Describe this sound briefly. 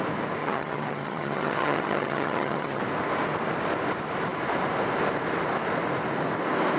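A skiff's outboard motor running at speed, mixed with rushing water and hull spray and wind on the microphone.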